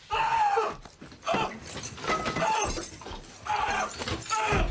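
Men grunting and yelling in pain and strain as they grapple in a hand-to-hand fight, with a heavy thud near the end.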